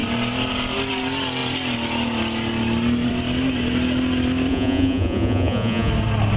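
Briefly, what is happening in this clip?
Several stockcar engines racing on a dirt oval, revving up and down through the corner, their overlapping pitches rising and falling continuously.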